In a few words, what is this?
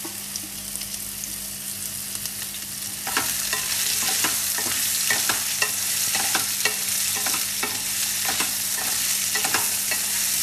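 frying food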